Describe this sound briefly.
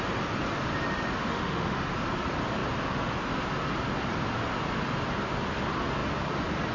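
Steady vehicle and traffic noise: an even rumble with no single event standing out.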